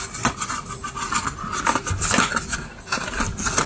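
Light taps and rustles of a small cardstock box being handled and turned in the hands, a few short sharp ticks scattered through, the loudest about two and a half seconds in.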